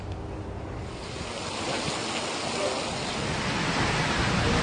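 Water spilling over a wide stepped cascade into a basin: a steady rush of water that sets in about a second in and grows louder.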